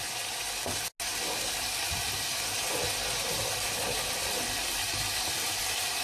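Water added to a pot of fried onion-and-yogurt curry masala, sizzling and bubbling in the hot oil as it is stirred with a wooden spoon to make the gravy. The steady sizzle breaks off for an instant a little over half a second in.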